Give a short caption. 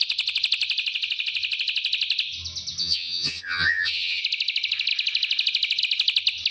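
Ashy drongo singing a continuous, rapid chatter of tightly packed sharp notes.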